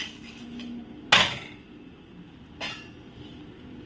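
A metal spatula clanks against a flat griddle (tawa) while a puran poli is flipped: one sharp, ringing clank about a second in, a softer one near three seconds, and a faint tap just before the end.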